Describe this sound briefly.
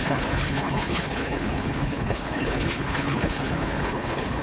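CSX freight train's cars (covered hoppers, a gondola and tank cars) rolling past at close range: steel wheels clicking over the rail joints above a steady rumble of the cars.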